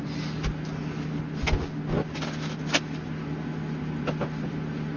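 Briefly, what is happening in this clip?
Scattered light clicks and taps of small parts and tools being handled on a workbench while zip ties are fetched, over a steady low hum.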